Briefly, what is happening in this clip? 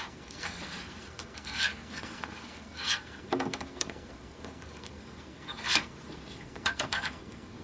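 Thick 14-gauge copper wire being bent by hand and with round-nose pliers over a paper pattern: irregular short scrapes and rustles of wire and fingers on the paper, with a few small clicks.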